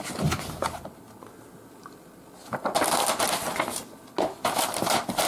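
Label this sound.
paper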